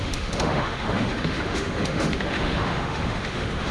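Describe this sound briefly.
Wind buffeting the microphone of a camera on a moving mountain bike: loud, gusty rumble with a few small clicks scattered through it.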